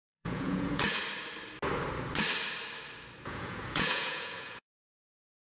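.177 air rifle firing pellets at a paper target: three single sharp shots about a second and a half apart, each in its own short clip over faint background hiss, with dead silence between.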